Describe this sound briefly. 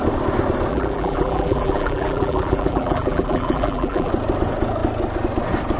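Dirt bike engine running steadily under load while riding.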